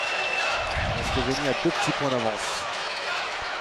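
Arena crowd murmur with a basketball bouncing on the hardwood court during live play, and a faint voice about one and a half seconds in.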